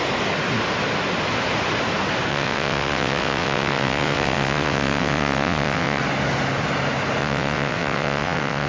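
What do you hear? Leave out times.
Muddy monsoon floodwater rushing steadily down a flooded creek, churning through standing waves along an eroding cut bank.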